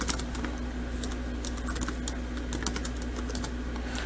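Computer keyboard being typed on: an irregular run of faint key clicks as a short terminal command is entered, over a steady low hum.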